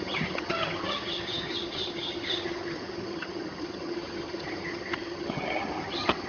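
Natural ambience of a steady high insect drone with bird calls: a quick series of short notes, about four a second, between a half and two and a half seconds in, then scattered chirps. A single sharp click about six seconds in.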